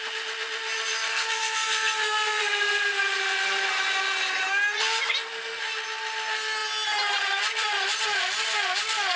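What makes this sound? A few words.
drill press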